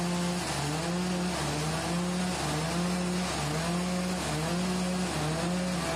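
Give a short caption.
Large band sawmill running and sawing through a trembesi (rain tree) root slab.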